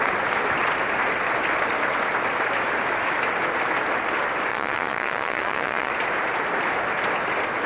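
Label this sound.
applause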